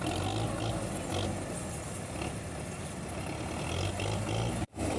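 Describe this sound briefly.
Tractor diesel engine working hard under heavy load, pulling a fully loaded sugarcane trolley and puffing black smoke.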